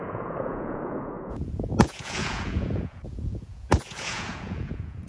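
Two shots from a Glenfield Model 30A (Marlin 336) lever-action .30-30 rifle, about two seconds apart, each a sharp crack followed by a rolling echo that fades over a second or so.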